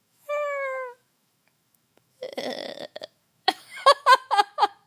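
A woman's wordless vocal noises. About half a second in comes a short falling tone, then a breathy rasp, then a quick run of high-pitched laughter near the end.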